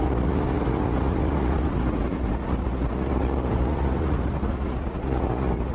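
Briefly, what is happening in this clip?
KTM Duke 390's single-cylinder engine running through an aftermarket barrel exhaust at highway cruising speed.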